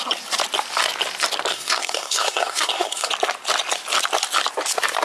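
A boxer dog licking and eating dog ice cream: a fast, irregular run of wet licking and smacking clicks.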